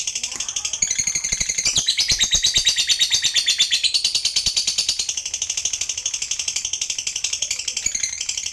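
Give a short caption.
Lovebird giving a long, fast, unbroken chattering trill.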